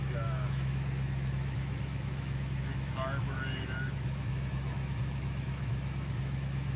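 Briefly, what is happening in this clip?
Rebuilt 318 small-block V8 of a 1972 Dodge Charger idling steadily and evenly; the engine runs really good.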